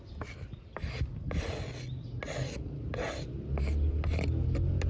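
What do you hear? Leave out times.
Wooden spatula scraping chopped green onions off a wooden cutting board.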